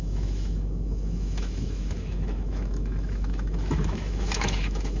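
Low, steady rumble of an L322 Range Rover heard from inside the cabin as it creeps down a steep dirt slope in first gear under hill descent control. A few brief knocks come near the end.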